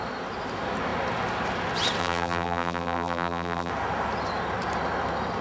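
Steady outdoor background noise with a few faint, short, high bird chirps and a single sharp tick about one and a half seconds in.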